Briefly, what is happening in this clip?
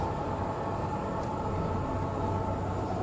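Steady rumble of a metro train standing at the platform with its doors open, over the noise of a boarding crowd.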